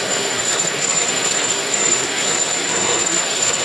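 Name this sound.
insect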